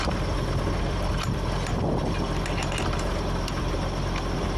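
Sailboat's engine running steadily as the boat motors out under power, with a few light knocks and clicks from the cockpit over it.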